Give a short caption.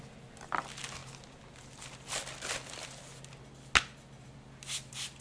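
Kitchen handling sounds: scattered knocks and light taps of tortillas and utensils over a steady low hum.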